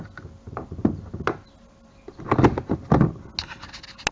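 Hard plastic kayak parts being handled: a string of short knocks and clunks, loudest in a cluster about halfway through, then two sharp clicks near the end.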